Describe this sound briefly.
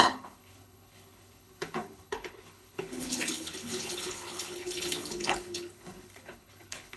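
Kitchen bowls being handled.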